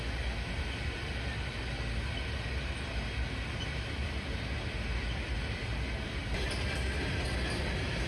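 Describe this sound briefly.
Freight train of covered hopper cars rolling past at speed.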